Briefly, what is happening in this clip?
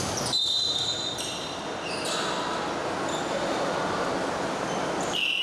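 Basketball game on a hardwood gym floor: the ball bouncing and sneakers squeaking, echoing in the large hall.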